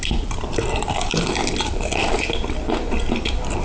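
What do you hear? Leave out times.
Chewing and biting into crispy deep-fried chicken, with many short crunches and wet mouth sounds.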